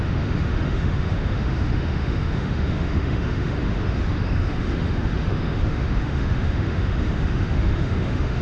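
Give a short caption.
Steady hiss and low rumble with no distinct events, with two faint steady high tones running through it.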